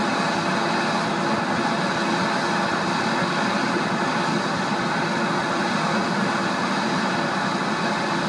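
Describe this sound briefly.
Jet airliner engines running steadily at low taxi power: an even rush with a few steady whining tones over it.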